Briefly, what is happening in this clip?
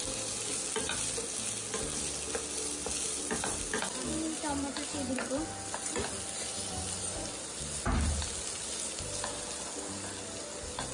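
Chopped vegetables sizzling in a nonstick wok while a wooden spatula stirs them.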